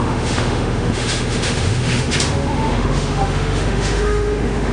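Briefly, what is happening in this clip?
Cabin sound of a 2007 Orion VII hybrid bus under way.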